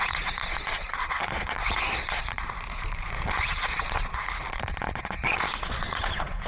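Spinning reel being cranked while a fish is on the line: dense runs of fast gear clicks and scraping that come and go in short spurts.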